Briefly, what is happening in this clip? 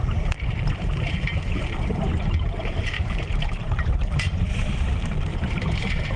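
Underwater sound through a camera housing during a scuba cave dive.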